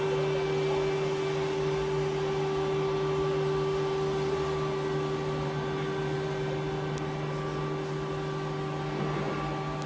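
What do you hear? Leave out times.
Dust-suppression mist cannon running, its fan giving a steady motor drone and whine at a constant pitch.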